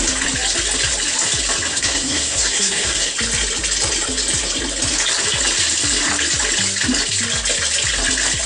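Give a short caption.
Soapy water splashing and sloshing in a basin as clothes are washed by hand: wet garments are lifted, squeezed and scrubbed, and water streams off them back into the tub.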